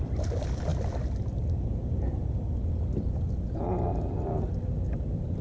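Steady low rumble on a kayak-mounted camera's microphone, with a brief pitched call about three and a half seconds in.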